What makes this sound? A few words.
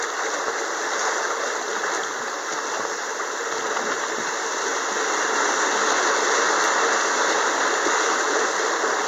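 river rapids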